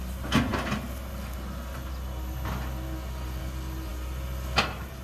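Komatsu PC200 crawler excavator's diesel engine running steadily while its bucket works into a mound of earth, with sharp knocks from the bucket and arm linkage: a loud knock about half a second in followed by a few smaller ones, another around two and a half seconds in, and a sharp one near the end.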